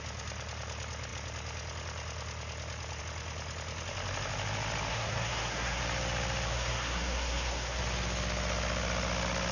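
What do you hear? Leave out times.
Open-frame Breezy homebuilt airplane's pusher aircraft engine being started.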